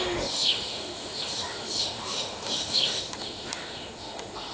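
Small birds chirping: short, high, falling chirps, repeated about twice a second. Two sharp clicks a little after three seconds in.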